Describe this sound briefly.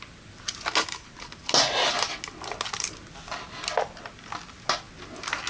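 A plastic steam iron handled and turned over in the hands.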